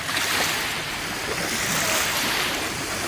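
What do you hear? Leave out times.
Small waves washing in and breaking at the water's edge, the noise swelling and easing as each one comes in, with wind on the microphone.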